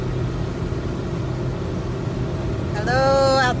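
Steady low rumble of a car's engine and tyres heard inside the cabin while driving. A woman's drawn-out greeting comes in near the end.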